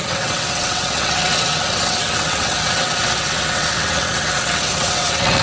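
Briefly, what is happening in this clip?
A stationary single-cylinder engine runs steadily, driving a large circular saw blade that rips wooden planks. A high sawing hiss comes and goes over the engine several times as boards are fed through.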